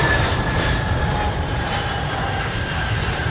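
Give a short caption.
Airbus A320 jet landing.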